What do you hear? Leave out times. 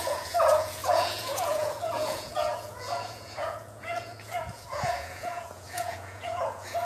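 Beagles baying as they run a rabbit track.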